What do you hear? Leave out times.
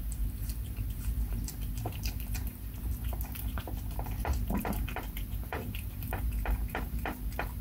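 Kitten chewing wet cat food from a plastic bowl.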